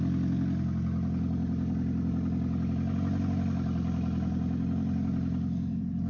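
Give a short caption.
2005 Toyota Prius's 1.5-litre four-cylinder petrol engine running loud through an exhaust left open where the catalytic converter has been cut out, heard from inside the cabin while driving.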